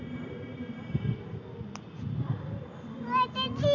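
A toddler's short high-pitched calls about three seconds in, then a louder squeal that rises and falls in pitch near the end. A faint steady tone hangs in the background during the first second or so.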